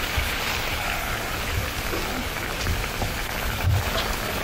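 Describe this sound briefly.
Chicken legs and onions simmering in a Coca-Cola sauce in a large pan over an open fire: a faint, steady sizzling and bubbling, with scattered sharp pops and clicks.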